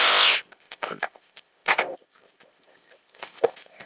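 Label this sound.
power drill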